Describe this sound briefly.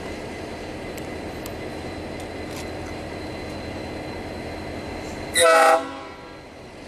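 Diesel freight train.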